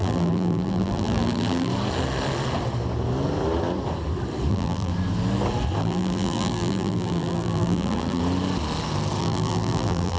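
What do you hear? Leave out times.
Demolition derby car engine revving up and down again and again, loud and close, with other derby car engines running around it and a few knocks of metal.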